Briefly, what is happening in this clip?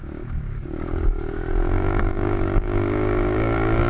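Honda XR70 pit bike with an 88cc big-bore kit and race cam, its four-stroke single-cylinder engine running hard at high revs with the throttle wavering, under way on a dirt trail.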